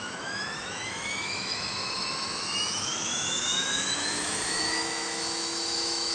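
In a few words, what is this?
RC helicopter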